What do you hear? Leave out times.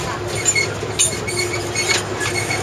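DIEMA diesel locomotive of a narrow-gauge sugar-cane railway running, a steady engine drone with rattling from the train and a few sharp clicks.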